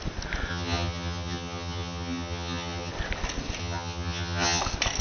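Baby bouncing in a hanging baby bouncer, her feet pushing off bare wooden floorboards in a quick, irregular run of light taps, a little louder near the end.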